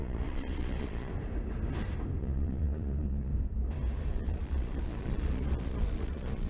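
Ferromex freight train of boxcars and gondolas rolling past: a steady low rumble of steel wheels on rail with rattling cars. The sound turns brighter and harsher suddenly about three and a half seconds in.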